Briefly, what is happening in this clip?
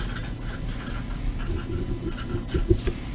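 Marker pen writing on a paper note: soft, scratchy pen strokes, with a few sharp clicks later on.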